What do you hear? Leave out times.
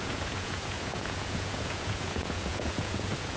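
Soft hoofbeats of two horses walking off, heard under the steady hiss and scattered crackle of an old film soundtrack.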